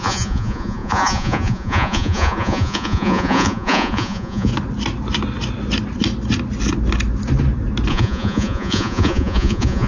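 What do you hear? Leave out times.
Scattered small clicks, taps and scrapes of metal parts and a small screwdriver as an Apple USB SuperDrive's aluminium case and slim optical drive are handled and unscrewed.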